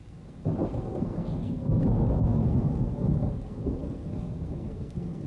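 Low rumble that starts about half a second in, is loudest a second or two later, then slowly fades.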